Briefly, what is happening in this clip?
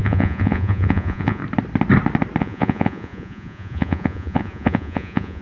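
Fireworks going off: rapid crackling and popping over a steady low rumble.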